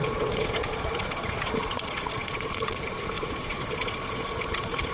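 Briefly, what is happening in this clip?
Underwater sound recorded from a camera under the sea: a steady rush of water with scattered sharp clicks.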